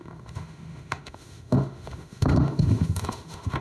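A small cardboard trading-card box being cut open and handled: a utility knife slitting its paper seal, a sharp click a little before the middle, then about a second of clustered clicks and cardboard scraping as the box is pulled apart.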